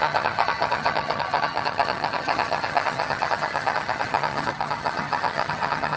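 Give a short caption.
Model circus train running on the layout track.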